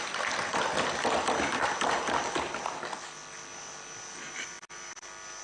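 Legislators applauding in the assembly hall right after an oath of office, fading out about three seconds in. A faint steady electrical hum follows.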